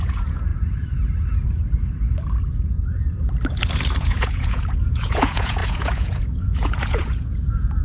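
Three loud bird calls, each falling in pitch, about a second and a half apart, over a steady low wind rumble. Near the end a spinning reel is being wound.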